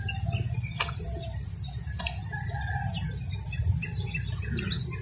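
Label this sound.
rooster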